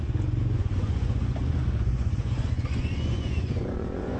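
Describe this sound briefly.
Enduro motorcycle engine running.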